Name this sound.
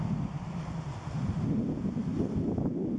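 surf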